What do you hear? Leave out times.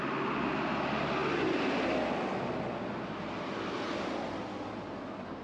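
Road traffic: several vehicles, including a small truck, drive past one after another, each swelling up and fading away.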